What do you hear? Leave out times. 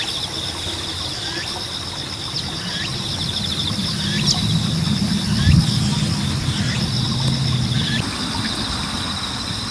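Crickets and other autumn insects chirring steadily in a high, finely pulsing chorus.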